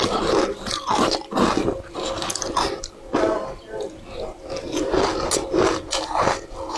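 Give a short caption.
A person crunching and chewing mouthfuls of frozen green-juice ice flakes: dense runs of sharp, brittle crunches with short pauses between spoonfuls.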